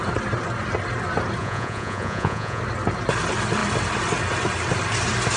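Pork adobo simmering in a wok, a steady low bubbling with scattered small pops that turns more hissy about two and a half seconds in, as the added vinegar cooks off and the sauce reduces.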